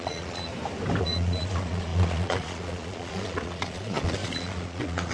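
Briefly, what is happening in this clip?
Boat's outboard engines idling with a low steady hum, over wind and water noise, with voices talking at times.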